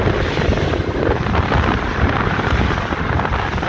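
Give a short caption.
Outboard-powered boat running at speed: wind buffeting the microphone over the rush of water along the hull and the hum of the outboard motor.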